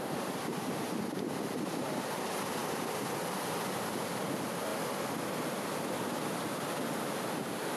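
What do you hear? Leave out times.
Surf from a storm swell (ressaca) breaking and washing up the beach in a continuous rush that swells and eases with the waves.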